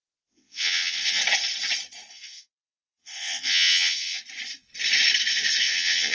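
Compressed air hissing from a blow gun aimed at a go-kart engine, in three bursts of one to two seconds each and a short puff near the end.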